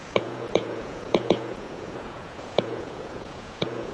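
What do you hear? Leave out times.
Stylus tip tapping and clicking on an iPad's glass screen during handwriting: about ten short, sharp clicks at irregular spacing.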